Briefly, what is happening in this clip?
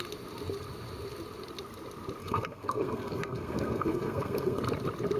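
Scuba diver's breathing heard underwater through the camera housing.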